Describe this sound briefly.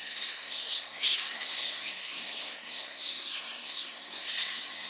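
Small birds chirping constantly in a dense, overlapping chorus of short high chirps, over a faint steady high whine.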